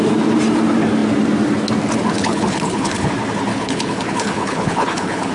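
A mastiff panting, with scattered light clicks and scrapes of its paws on bare rock from about one and a half seconds in.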